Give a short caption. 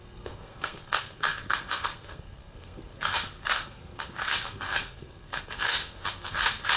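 Magnetic WeiLong GTS v2 M speed cube being turned at speed: rapid bursts of plastic clicking and clacking as the layers snap round.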